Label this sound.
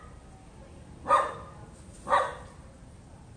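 dog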